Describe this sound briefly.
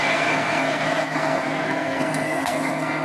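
Retro udon noodle vending machine running through its cooking cycle.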